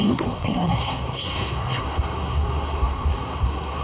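Wild birds chirping: a quick run of about five short, high chirps in the first two seconds, then fainter ones. Two sharp clicks come right at the start.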